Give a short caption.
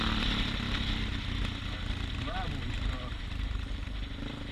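Suzuki DR650 single-cylinder four-stroke engine running while riding, its pitch rising and falling as the revs change, with wind rushing over the camera microphone.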